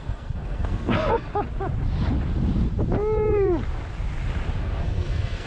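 Wind buffeting a head-mounted GoPro's microphone while skiing downhill, a loud rumbling rush. A person's voice calls out briefly about a second in and again with a longer rising-and-falling call about three seconds in.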